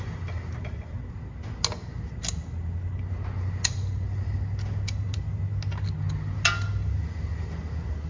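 Scattered sharp metal clinks and taps of a socket and pump fittings being handled, the loudest a bit after six and a half seconds in, over a low steady hum.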